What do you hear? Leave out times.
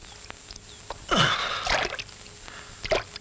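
River water splashing and sloshing around a wooden ferry boat as passengers step aboard, in a few short irregular splashes.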